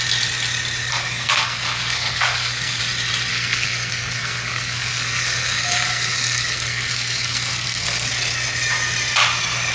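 Battery-powered TrackMaster toy trains running on plastic track: a steady low hum from their small motors and gears, with a few sharp clicks about one and a half and two and a half seconds in and again near the end.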